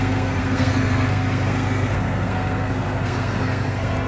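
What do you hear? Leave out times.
Diesel engine of a Hydra pick-and-carry crane running steadily, heard from the operator's cab.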